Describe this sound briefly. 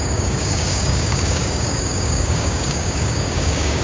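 Insects trilling steadily on two high, unbroken tones over a low wind rumble on the microphone, with a few short rustles of vegetation being pulled.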